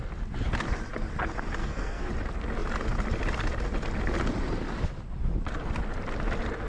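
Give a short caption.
Mountain bike riding down a dirt trail: steady rolling and rushing noise with a constant clatter of knocks and rattles as the bike goes over bumps, easing briefly a few times.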